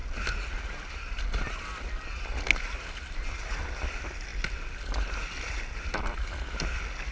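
Double-bladed kayak paddles dipping into the sea and splashing every second or so as an inflatable boat is paddled along, with wind rumbling on the camera microphone.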